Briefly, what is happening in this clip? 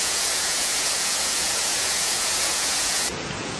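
Muddy flash-flood water rushing down a street: a steady, even rush of water.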